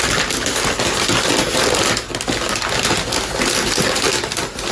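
Paper takeout bag crinkling and rustling as a hand rummages inside it, a dense run of quick crackles.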